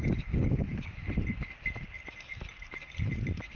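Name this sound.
footsteps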